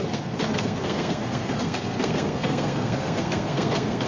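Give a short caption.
Train running along the rails, wheels clattering over the rail joints, growing louder as it approaches.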